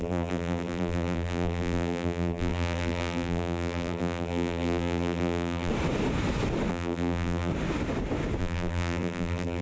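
Sea waves breaking on a rocky shore, with strong wind buffeting the microphone into a loud, steady low rumble.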